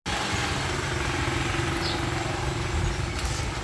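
An engine running steadily: a low rumble with a steady hum that stops shortly before the end.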